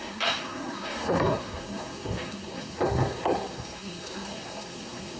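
Four sharp knocks and clatters of kitchen handling over a faint steady hum, as the lid of a countertop electric contact grill is lifted open and raw chicken breasts are laid on its plates. The first knock has a brief ringing tone.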